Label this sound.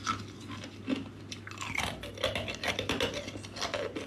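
ice chewing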